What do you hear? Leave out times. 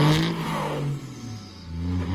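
A vehicle engine revving up and falling back again and again.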